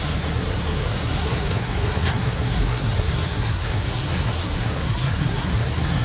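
Steady low rumble of a car's engine and road noise heard from inside the cabin.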